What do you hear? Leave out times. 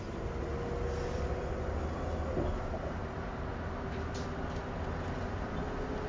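Inside a city bus.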